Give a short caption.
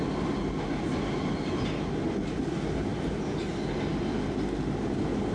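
Stockholm metro C14 car running steadily through a tunnel, heard from inside the car: a constant, even noise of wheels on rail and running gear.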